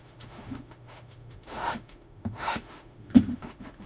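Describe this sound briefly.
A sealed trading-card hobby box being torn open, its wrapper and cardboard ripping, and the foil card packs inside crinkling as they are taken out and set down. It comes in irregular bursts of tearing and rustling with sharp clicks.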